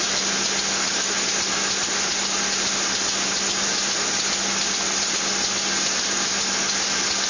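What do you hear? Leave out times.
Diaper and sanitary napkin production line machinery running steadily: a constant high hiss over a low, even hum.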